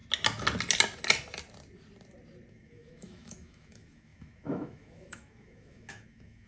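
Metal spoon stirring and scraping dry rolled oats in a small glass bowl: a dense run of rapid clicks and scrapes for about two seconds. After that come a few scattered soft clicks and knocks.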